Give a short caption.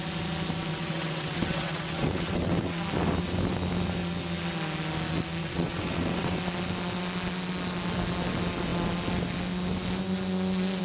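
DJI F450 quadcopter's four brushless motors and propellers buzzing steadily in flight, heard up close from the camera mounted on it. The pitch wavers a little as the throttle shifts.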